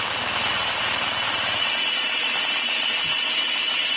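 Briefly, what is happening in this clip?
A Lego vacuum engine running, driven by the suction of a vacuum cleaner whose steady high whine sits over the clatter of its plastic mechanism.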